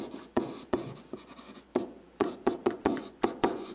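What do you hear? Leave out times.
Stylus writing on an interactive touch surface: quick scratching strokes and tapping ticks as words are handwritten.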